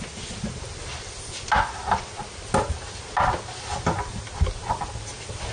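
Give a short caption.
A guitar neck knocking and tapping against the guitar body as its heel is set into the neck pocket: a few sharp wooden knocks.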